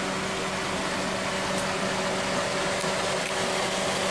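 Steady mechanical hum: a constant low drone under a broad hiss, growing slightly louder about one and a half seconds in, with a few faint clicks.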